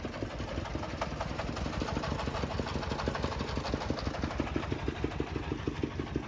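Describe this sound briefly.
Công nông farm truck's single-cylinder diesel engine running under load, a steady, fast, even chugging beat that swells and eases a little as the truck works.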